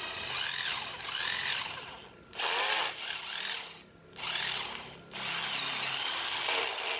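National EZ6230 15.6 V cordless drill/driver running free in reverse, in four bursts, its motor whine rising and falling in pitch as the variable-speed trigger is squeezed and eased.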